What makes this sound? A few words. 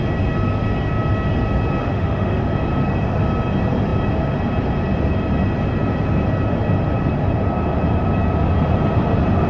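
jet airliner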